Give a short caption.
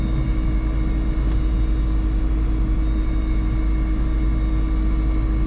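Diamond DA40's engine and propeller running at low power while taxiing, heard inside the cockpit.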